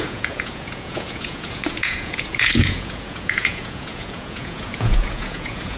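Small clicks and rattles of a transistor radio's circuit board and its wires being handled and turned over on a workbench, with a louder clatter about two seconds in and a soft thump near the end.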